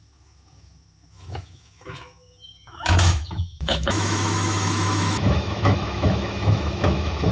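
Front-loading washing machine: its door shut with a thud about three seconds in, a click as the Start button is pressed, then the machine starting its cycle with a steady rush of water filling and sloshing in the drum over a low hum.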